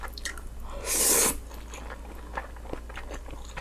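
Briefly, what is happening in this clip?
Close-miked chewing and biting of grilled beef small intestine (gopchang), with a handful of louder crunches spread through. A steady low hum runs underneath.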